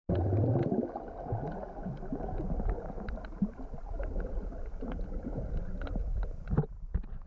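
Underwater sound picked up by a camera submerged while snorkelling: a loud, muffled rumble of moving water with scattered sharp clicks and crackles. It starts abruptly a fraction of a second in.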